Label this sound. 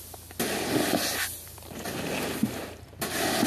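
grain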